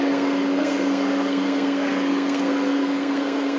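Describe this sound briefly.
A steady mechanical hum with one constant low tone and an even hiss over it, never changing, like a ventilation fan or air handler running.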